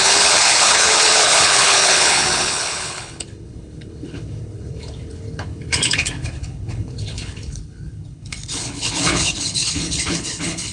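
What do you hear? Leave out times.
Handheld electric drill boring into a small steel block.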